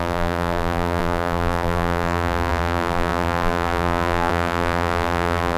Woodcote, UK - Greenmore Ponds 10.30pm
The wind blowing through the birch woodland, distant train, plane and traffic noise predominate. Less obvious is the constant high pitch popping sound of bubbles on the surface of the pond. The occasional quacking of a duck, creaking of trees in the breeze and train whistle from the mainline down the hill in Goring and Pangbourne can also be heard. A car from Long Toll turns into Greenmore at the end of the recording. Tech notes: spaced pair of Sennheiser 8020s at head height recorded onto SD788T with no post-pro.